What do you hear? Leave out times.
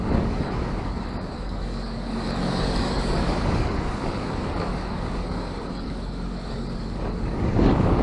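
Wind and water noise aboard a sailboat under sail at sea, over a faint steady low hum.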